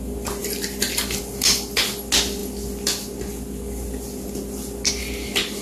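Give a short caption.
Hands patting and slapping aftershave splash onto the face and neck: about ten soft, scattered slaps and taps over a quiet room.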